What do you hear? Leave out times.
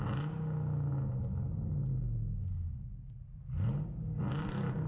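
Ram Daytona's 5.7-litre Hemi V8 through a freshly fitted Black Widow Neighbor Hater muffler, firing up and idling with a deep rumble.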